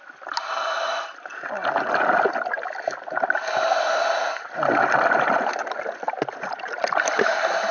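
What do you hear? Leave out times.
Scuba diver breathing through a regulator, heard underwater.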